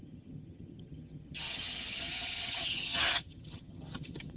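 Power drill running for just under two seconds, driving a bolt into the log end to fasten a chainsaw-mill bracket. Its high whine steps up in pitch partway through and drops as it stops.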